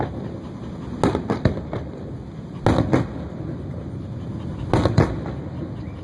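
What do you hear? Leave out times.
Aerial fireworks shells bursting.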